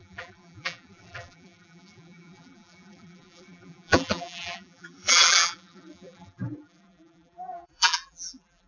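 A metal slotted spoon clanking and scraping against a metal pot of boiling rice. There are a few light taps at first, then two loud clatters about three and a half and five seconds in, and a shorter one near the end.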